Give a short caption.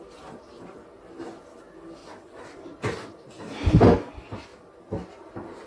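Hands mixing sticky chapati dough in a glass bowl on a countertop: irregular soft knocks and taps.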